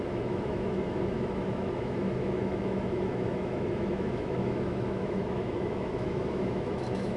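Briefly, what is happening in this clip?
A fan running with a steady hum.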